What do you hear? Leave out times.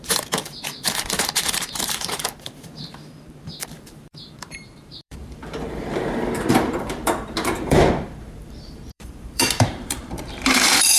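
Snacks, cans and candy packets being set into clear plastic fridge organiser bins: a string of light clicks, taps and crinkles of packaging on plastic.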